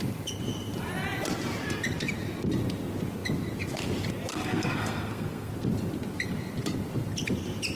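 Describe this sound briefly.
Badminton rally: sharp racket strikes on the shuttlecock, coming at irregular intervals, mixed with short high squeaks of players' shoes on the court.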